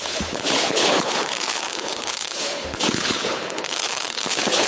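Fireworks display going off: continuous dense crackling with many sharp pops and bangs.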